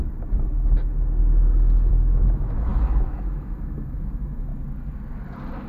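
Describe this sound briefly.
Car cabin noise while driving on a city street.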